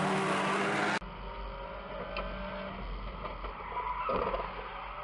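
Banger race cars' engines running loud at trackside. About half a second in, the sound cuts to an in-car camera inside a banger: a low engine drone and rumble, with a loud knock about four seconds later.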